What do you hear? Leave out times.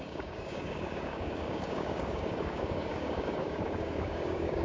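Motorbike riding along a street.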